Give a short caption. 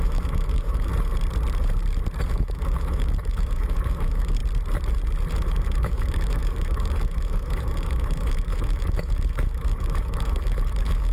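Steady low rumble of wind buffeting a handlebar-mounted camera and the wheels of a dog-pulled kick scooter rolling over a dirt trail at speed.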